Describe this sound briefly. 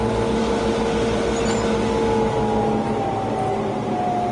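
Diesel locomotive engine running while hauling a heavy train: a steady drone with a low throb and a whining tone.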